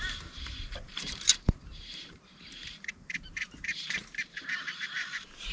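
Birds calling in short, repeated honking and chirping calls, with a single sharp click about one and a half seconds in.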